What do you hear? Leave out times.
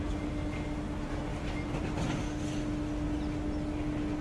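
Rotary wagon tippler turning a railway coal wagon over to dump its coal: a steady drive hum over continuous rumbling.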